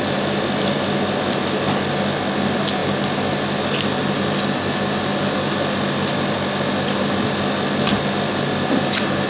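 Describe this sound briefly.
A person eating rice and pork adobo by hand: scattered short, sharp clicks of chewing and of fingers picking at a plate, over a steady low hum.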